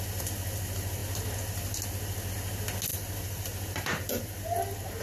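A kitchen knife cutting food on a plate, with a few sharp clicks and knocks of the blade against the plate, the loudest pair about four seconds in, over a steady low hum.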